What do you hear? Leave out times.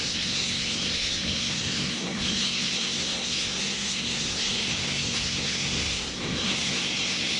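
CNC laser cutting machine cutting grill patterns.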